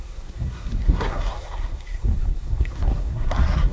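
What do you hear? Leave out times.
Wind buffeting the microphone with a steady low rumble, over water slapping against a boat's hull.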